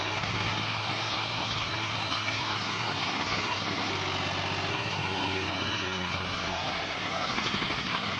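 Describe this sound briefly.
Farm tractor's diesel engine running hard and steadily while hauling a heavily overloaded trolley, its front wheels lifting off the ground under the load.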